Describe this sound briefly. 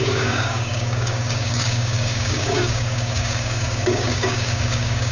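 Spatula stirring and scraping poha around a nonstick frying pan, with a few separate scraping strokes over a faint sizzle of frying. A steady low hum runs underneath.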